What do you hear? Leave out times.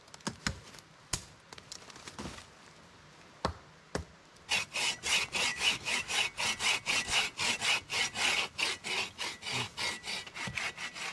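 A few scattered chopping strikes into a small tree's trunk.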